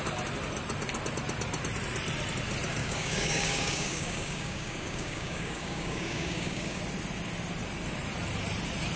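Slow street traffic: car and motorcycle engines running, with a vehicle passing close and louder about three and a half seconds in.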